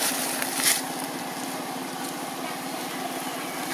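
A motor running steadily, a constant hum with a fast, even pulse, and a short sharp sound about a second in.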